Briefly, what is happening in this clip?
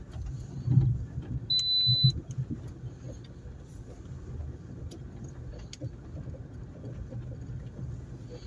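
Car driving on a rough dirt road, heard from inside: a steady low rumble of engine and tyres, with scattered rattles and knocks as it goes over bumps.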